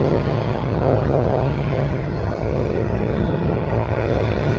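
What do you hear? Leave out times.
Shadow microlight's engine and pusher propeller running steadily in flight: an even drone with a broad hiss over it.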